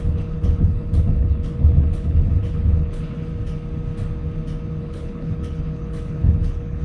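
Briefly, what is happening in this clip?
A New Flyer E40LFR electric trolleybus standing still, its electrical equipment giving a steady hum over a low rumble.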